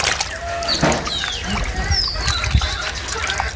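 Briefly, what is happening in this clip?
Chickens clucking and calling.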